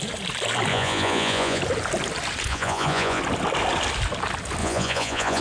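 Hand-made stick paddles with lashed-on blades stroking through lake water beside a homemade canoe, splashing and churning the water in repeated strokes.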